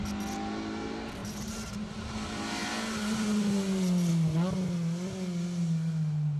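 Car engine running at high, fairly steady revs over a rushing noise. Its pitch wavers and dips about two-thirds of the way through, then falls away near the end.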